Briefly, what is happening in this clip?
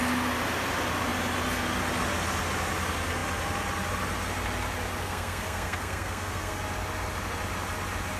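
Larue 7460 truck-loading snowblower with a 450 hp Allis-Chalmers engine running steadily under load as it blows snow into a dump truck.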